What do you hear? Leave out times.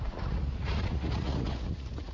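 Wind buffeting the microphone of a skier's camera during a downhill run, with skis hissing and scraping over packed groomed snow.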